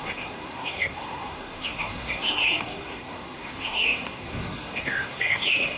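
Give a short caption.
Small birds chirping, with many short calls that slide up and down in pitch all through.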